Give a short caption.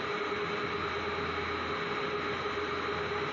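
CNC lathe running, its spindle turning a metal shaft while the tool cuts, a steady machine whine over a noisy hiss.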